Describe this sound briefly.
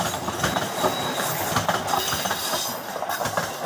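A CC201 diesel-electric locomotive hauling a passenger train past.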